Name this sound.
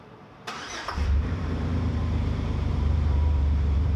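truck engine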